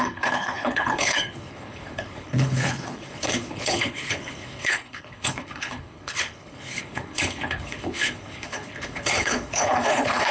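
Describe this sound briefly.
Metal workpieces and fittings being handled and set against a steel angle plate on a lathe cross-slide: scattered clinks, taps and knocks, some with a brief metallic ring.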